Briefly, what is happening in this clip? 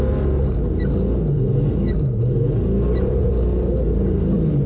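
A safari race car's engine running hard for the whole stretch, its revs climbing and dropping again and again as it accelerates and shifts gear.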